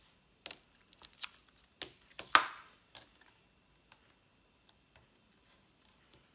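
Light clicks and taps of rubber stamps and the parts of a Stamparatus stamping platform being picked up and set down, with one sharper knock about two seconds in and a last tap near the end.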